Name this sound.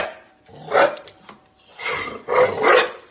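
doorbell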